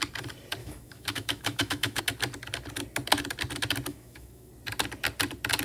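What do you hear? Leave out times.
Keys of a HyperX keyboard, the space bar above all, being pressed rapidly. Fast runs of clacks alternate with sparser taps and short pauses.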